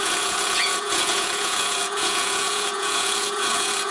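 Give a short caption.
BURT wood lathe running while a turning gouge cuts a spinning wooden blank: a continuous cutting noise over the lathe's steady motor hum.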